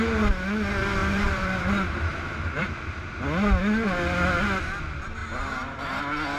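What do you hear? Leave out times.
Yamaha YZ125 two-stroke motocross engine revving hard, its pitch climbing and dropping again and again as the rider works the throttle and gears. The engine is mixed with wind rush on the helmet camera.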